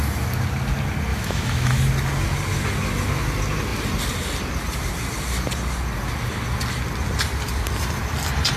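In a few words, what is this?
traffic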